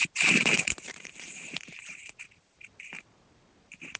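About a second of rustling, crackling noise with a sharp click near its end, then faint scattered crackles, picked up by a participant's open microphone on a video call.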